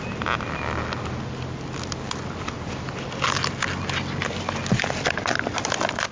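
Paper release backing crackling and crinkling as it is peeled off a sheet of rubberized Grace Ice and Water Shield membrane and worked loose with a knife. There is a dense run of sharp crackles from about halfway in. The backing sticks where the adhesive has oozed into the paper.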